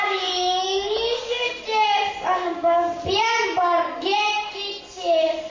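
A young boy singing solo into a microphone, in long held notes with no accompaniment.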